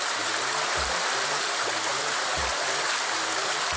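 Rushing water of a stream outflow churning steadily through a narrow rock channel, with faint low thuds about every second and a half.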